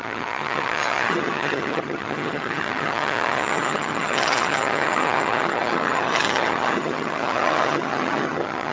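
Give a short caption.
Heavy track-laying machinery running with a steady loud mechanical noise and constant rattling.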